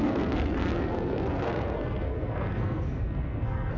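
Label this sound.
jet aircraft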